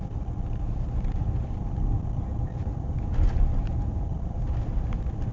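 Steady low rumble of a car driving along a country road, heard from inside the cabin: engine and tyre noise.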